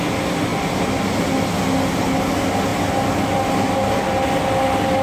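Single-disc rotary floor machine running steadily as its pad spins shampoo into a carpet. It gives a steady motor hum with a few held tones over a scrubbing hiss, growing slightly louder near the end.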